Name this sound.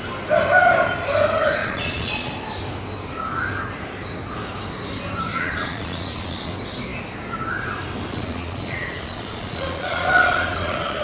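birds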